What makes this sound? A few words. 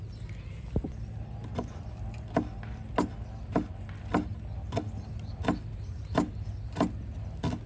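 chopping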